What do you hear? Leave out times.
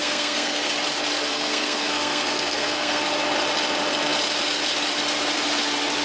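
Electric hammer mill grinding grain: a steady, loud rush of motor, rotor and airflow with several steady hums running through it.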